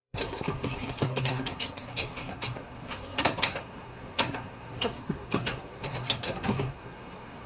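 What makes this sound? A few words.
clicks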